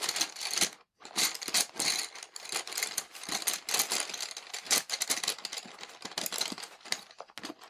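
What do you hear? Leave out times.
Hands rummaging in a zippered pencil case full of pencils: dense rustling, rattling and rasping zip noise in long spells.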